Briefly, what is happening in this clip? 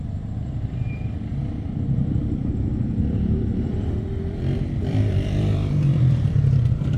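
A motor vehicle's engine running with a steady low hum.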